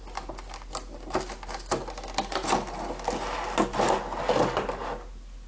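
Cardboard box insert and clear plastic blister packaging being slid out of a box and handled: scraping, crinkling and a run of small clicks and taps, quieter near the end.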